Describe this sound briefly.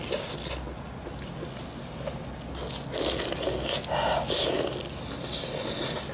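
Close-miked eating sounds: wet chewing, lip smacking and slurping of chili-oil-soaked pork intestine, coming in irregular short bursts.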